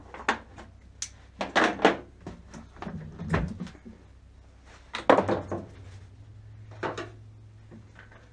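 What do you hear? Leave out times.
Hands working in a Honda Civic's engine bay: irregular clicks, knocks and clatters of plastic and metal parts being handled and pulled loose, with a faint steady low hum underneath.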